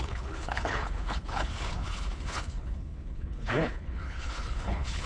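Clinks, knocks and scrapes as a Belimo valve actuator is worked loose and lifted off its valve with a wrench, over a steady low hum. About three and a half seconds in there is a short rising vocal sound.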